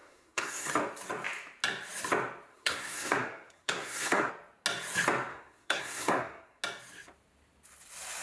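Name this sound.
hand plane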